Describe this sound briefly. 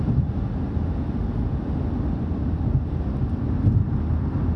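Steady road and engine noise inside a car cabin at highway speed: a low rumble with a faint hum underneath.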